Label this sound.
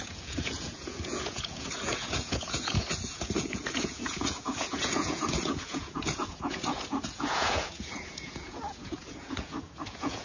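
dog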